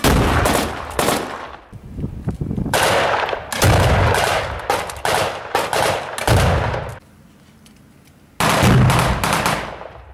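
Rapid rifle gunfire in several long bursts of closely spaced shots. There is a pause of about a second and a half roughly two-thirds of the way through, then two shorter bursts.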